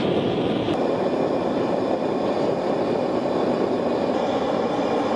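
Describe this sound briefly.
Gas forge burner running with a loud, steady roar while a drill bit heats inside.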